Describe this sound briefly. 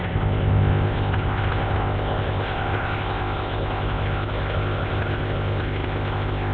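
A 1987 BMW R80RT's air-cooled flat-twin engine running on the move, heard close from its engine bar along with heavy wind noise on the microphone.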